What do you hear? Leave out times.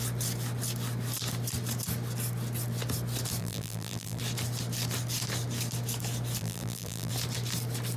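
A wax crayon rubbed quickly back and forth over printer paper laid over a leaf: a run of fast, uneven, scratchy strokes.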